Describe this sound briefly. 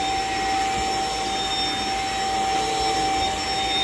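Cordless stick vacuum running steadily as its powered floorhead is pushed over carpet and a rug, with a constant high motor whine over the rush of air.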